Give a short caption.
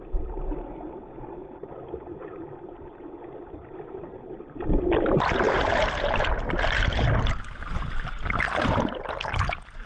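Water sloshing and splashing right at the microphone of a swimming diver's action camera as it moves at and below the river surface.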